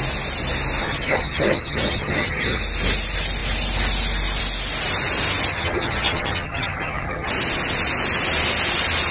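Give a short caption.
Pressure-washer jet spraying water against a truck trailer's side panel: a steady hiss.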